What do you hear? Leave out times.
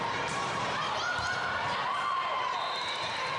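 Indoor volleyball rally in a large gym: a steady hubbub of spectator voices, with thuds of the ball being hit and short squeaks from sneakers on the hardwood court.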